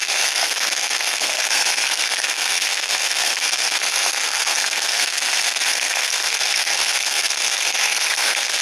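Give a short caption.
Rain falling on wet fallen leaves: a steady, dense patter of many small drops ticking on the leaf litter.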